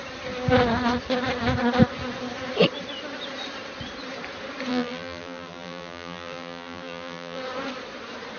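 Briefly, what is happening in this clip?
Honeybees buzzing around an open hive, a steady hum.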